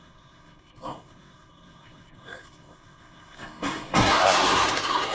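A car collision about three and a half seconds in: a sudden loud crash with breaking glass, the noise lasting nearly two seconds.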